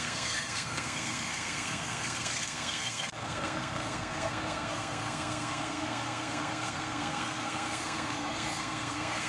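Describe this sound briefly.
Rail grinder working the head of a steel rail, most likely dressing a flash-butt weld: a steady, loud grinding whine and hiss from the abrasive wheel on steel.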